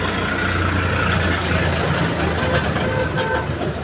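Motor vehicle engine idling with a steady low hum; a few short faint tones come in between about two and three and a half seconds in.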